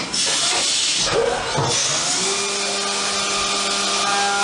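CNC vertical milling machine running a contour pass, heard through its closed door: coolant spraying and rushing, with a few knocks in the first two seconds. About two seconds in, the spindle settles into a steady whine, and higher tones join it near the end.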